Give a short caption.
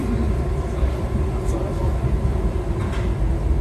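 Interior running noise of a Class 508 electric multiple unit under way: a continuous rumble of wheels on rail with a steady hum, broken by scattered sharp clicks from the track.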